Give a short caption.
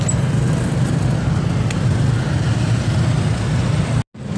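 City traffic heard from a moving bicycle.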